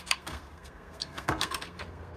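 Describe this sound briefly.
Ratcheting wrench clicking as bolts on a 3D-printed plastic jig are turned snug.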